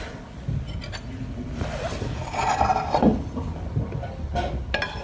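Kitchen utensils and dishes being handled while food is plated: a stretch of scraping that builds to a sharp click about halfway through, then a few lighter clicks near the end.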